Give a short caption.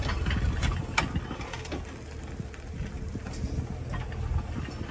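Tow truck engine running as its wheel-lift arm is moved under the front of a wrecked car, with a few sharp metallic knocks and two louder surges of engine noise later on.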